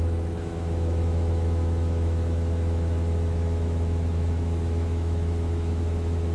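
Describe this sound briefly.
Propeller plane engine running steadily in flight: a droning stack of steady tones over a strong low hum.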